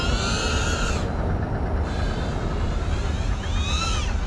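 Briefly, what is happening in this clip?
FPV quadcopter's electric motors whining, their pitch sweeping up and down as the throttle is worked.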